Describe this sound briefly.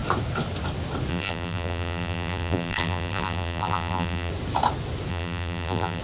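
Scattered light clicks and taps of an inverter welding machine being taken apart by hand: a screwdriver at the circuit board, wire connectors pulled and the board handled as it is lifted out.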